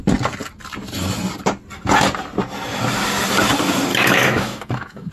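Hard plastic toy wardrobe unit being handled and moved: a few clicks and knocks, the loudest about two and four seconds in, with a scraping rub between them.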